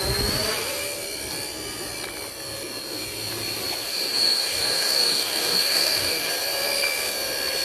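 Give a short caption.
Homemade RC helicopter in flight: a steady high whine from its brushless main motor and rotor.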